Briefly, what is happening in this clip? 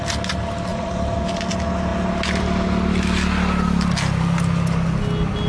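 Road traffic passing close by on a highway: four vehicles in turn swell and fade, with scattered small clicks between them.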